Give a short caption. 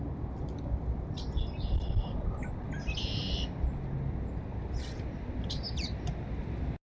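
Small backyard songbirds chirping and calling, with a couple of short buzzy calls among the chirps, over a steady low background rumble.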